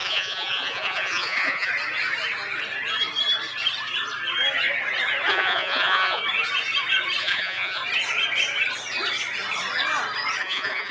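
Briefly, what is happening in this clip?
White-rumped shama (murai batu) singing in a songbird contest: a continuous, dense tangle of loud varied whistles, trills and harsh chattering calls, overlapping with other caged birds singing at once.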